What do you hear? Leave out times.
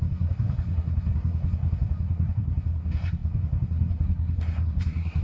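Quad bike (ATV) engine running steadily at an even speed, without revving.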